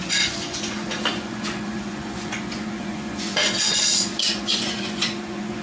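Lengths of square steel tubing being handled on a concrete floor, clinking and knocking now and then, loudest around three and a half to four and a half seconds in and near the end. A steady hum sets in about half a second in.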